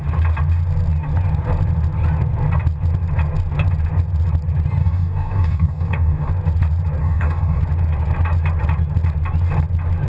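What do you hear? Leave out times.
Pinzgauer off-road truck driving along a bumpy woodland track, heard from its open rear bed: a steady low rumble of engine and drivetrain, with scattered knocks and rattles from the bouncing load bed.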